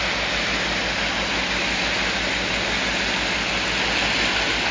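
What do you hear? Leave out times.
Inland cargo barge passing on a canal: a steady rush of water from its wash.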